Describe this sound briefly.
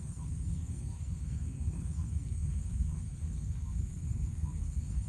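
Outdoor wetland ambience: birds give short, scattered chirps over a steady high insect buzz, under a constant low rumble that is the loudest sound.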